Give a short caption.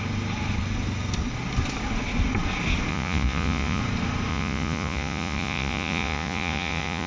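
An ATV engine running steadily as it rides over rough trail ground, with wind on the microphone and a few sharp knocks from bumps along the way.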